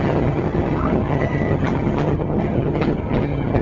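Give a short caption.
South Bihar Express passenger train running along the track: a steady, loud rumble of wheels on rails, with occasional clicks.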